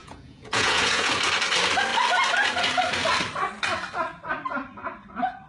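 Blender starts abruptly about half a second in and runs loudly for about three seconds, grinding frozen fruit with no liquid through an uncovered lid, then cuts out. Short high yelps and squeals from people come over the end of the blending and after it.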